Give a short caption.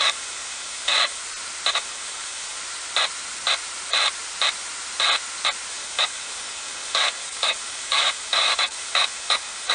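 Steady loud hiss like radio static, broken by irregular short crackling clicks that come in clusters.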